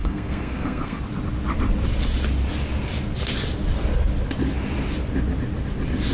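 Pen scratching faintly on lined notebook paper as words are written by hand, in short strokes, with one sharper tick about three and a half seconds in.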